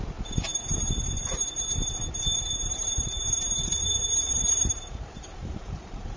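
A steady, high-pitched, alarm-like ringing tone starts about half a second in and cuts off about five seconds in, over a low background rumble.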